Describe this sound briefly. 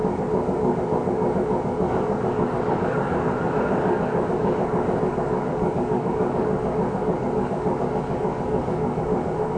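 Fukui Railway Fukubu Line electric train heard from inside the car: a steady hum with several held tones.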